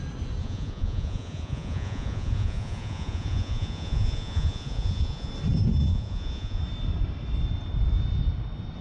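Freewing A-4 Skyhawk RC jet's 80mm electric ducted fan whining steadily as it flies overhead, with bursts of low rumble, the strongest about five and a half seconds in.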